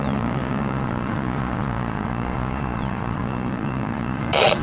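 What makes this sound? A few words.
diesel locomotive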